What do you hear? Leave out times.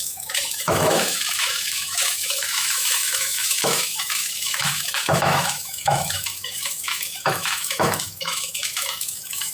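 Wooden spatula scraping and knocking against a nonstick wok while shrimp stir-fry.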